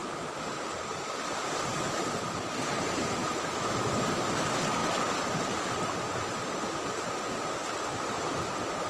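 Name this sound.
sea waves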